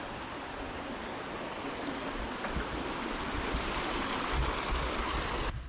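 Steady rush of a flowing monsoon stream, with low wind buffeting on the microphone. Near the end it changes abruptly to a duller, quieter background.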